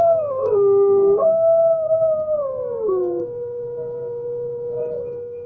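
Wolves howling together, two or more long overlapping howls that hold and glide down in pitch. About three and a half seconds in, the others stop and one low, steady howl carries on, fading away near the end.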